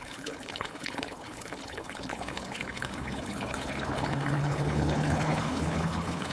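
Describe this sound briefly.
Steady trickling of running water. A vehicle passes on the road.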